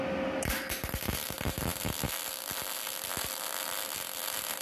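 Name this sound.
MIG welder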